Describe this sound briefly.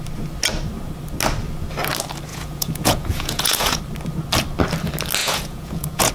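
Hands squishing and pressing a thick foam-bead slime.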